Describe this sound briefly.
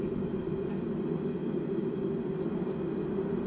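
A blacksmith's forge running: a loud, steady, unbroken rushing noise that does not change in level.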